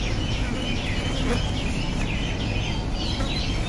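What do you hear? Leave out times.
Ducklings peeping: many short, high cheeps in quick runs throughout, over a steady faint outdoor background noise.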